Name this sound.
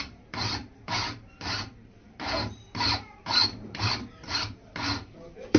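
metal file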